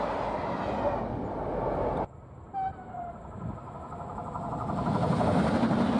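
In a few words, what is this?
train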